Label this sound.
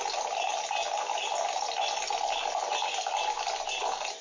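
water tap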